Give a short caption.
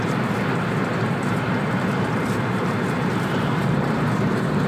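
Steady running noise heard inside the cabin of an E2-series Shinkansen at speed: an even low drone with a hiss of air and rail above it, unchanging throughout.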